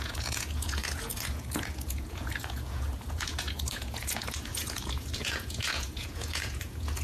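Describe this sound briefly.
Dog chewing food, a run of irregular wet crunches and mouth clicks.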